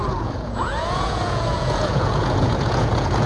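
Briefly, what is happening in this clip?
Twin electric motors and propellers of an Avios King Twin 1700 RC airplane whining as it taxis.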